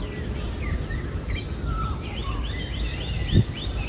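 Several birds chirping and whistling with many short calls over a steady high insect buzz, with an insect pulsing rapidly for about a second halfway through. A dull knock comes near the end, over a low rumble.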